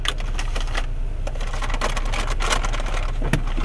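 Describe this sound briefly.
Inside a car: steady low engine and road rumble as it rolls slowly and pulls into a parking space, the engine still idling after it stops.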